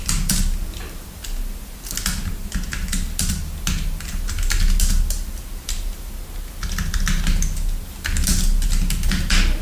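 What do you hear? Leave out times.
Computer keyboard typing: irregular runs of keystrokes with short pauses between words and lines, over a steady low hum.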